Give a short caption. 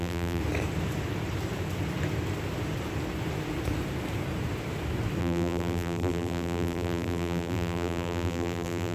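Steady rain falling on a wet paved yard and garden.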